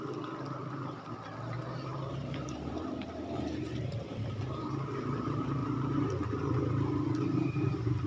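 A small engine running steadily, slowly growing louder.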